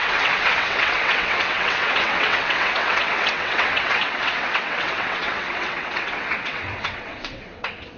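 Audience applauding, fading away over the last couple of seconds.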